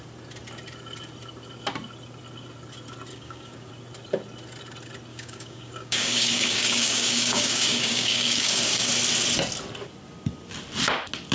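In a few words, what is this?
kitchen faucet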